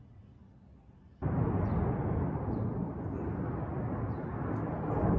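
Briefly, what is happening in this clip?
Cordless drill driving a screw into the flange of a brass garboard drain in a fiberglass boat hull.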